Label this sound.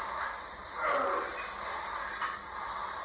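heavy breathing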